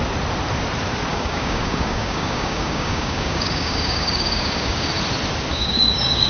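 Steady outdoor noise haze, like wind on the microphone. In the second half a thin high whistle-like tone sounds twice, each for a second or more, and a short click comes near the end.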